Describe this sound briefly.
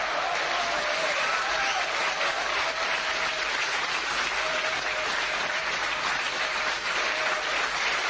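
Audience applauding steadily.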